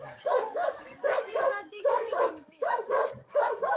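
Dogs barking loudly and repeatedly, in quick runs of two or three barks.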